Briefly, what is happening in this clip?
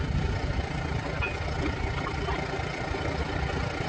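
A steady low rumble, like an engine idling, with a couple of faint metallic clicks from steel tire spoons being worked around the bead of a large backhoe tire.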